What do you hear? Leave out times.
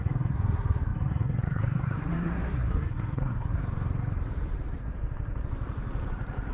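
Yamaha R15's single-cylinder engine idling with even firing pulses.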